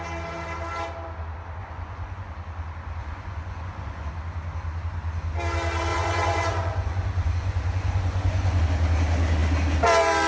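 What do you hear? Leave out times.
An EMD SD40-2 diesel locomotive sounds its air horn in three blasts as it approaches, the last one louder as it passes, over the 16-cylinder two-stroke engine's rumble that builds as it nears.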